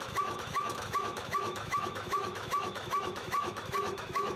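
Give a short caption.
Old Ruston & Hornsby 22 HP horizontal diesel engine just started, firing in slow, even exhaust beats.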